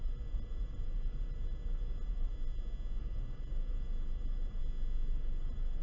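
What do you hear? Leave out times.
Steady low rumble of a car driving slowly, heard from inside the cabin through a dashcam microphone.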